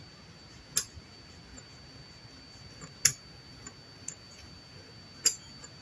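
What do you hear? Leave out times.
A small metal brush worked over polymer clay to texture it.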